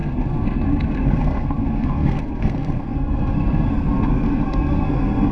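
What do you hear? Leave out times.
Steady low rumble of a bicycle ride picked up by a GoPro: wind on the microphone and tyre noise on the paved path, with a few faint ticks from bumps.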